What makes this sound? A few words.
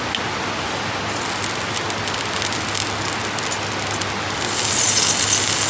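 frying pan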